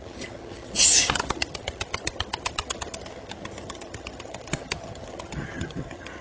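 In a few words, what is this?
pigeon wings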